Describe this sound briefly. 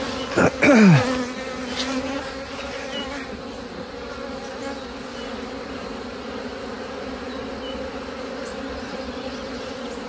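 Honey bees of a hived swarm humming steadily around an open hive box with the comb lifted out.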